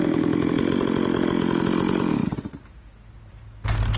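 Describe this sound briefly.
Holzfforma G388 72cc two-stroke chainsaw idling steadily.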